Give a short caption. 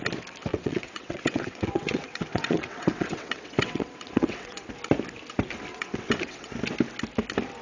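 Footsteps crunching in fresh snow on a walkway, one step after another at a walking pace.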